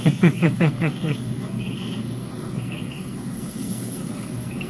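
A quick run of about six loud calls, each falling in pitch, in the first second and a half. Then faint, short, high peeping from ducklings over a steady low hum.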